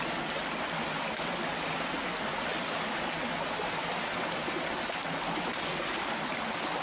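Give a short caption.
Steady rush of running water from a stream, with a few brief sharp clicks scattered through it.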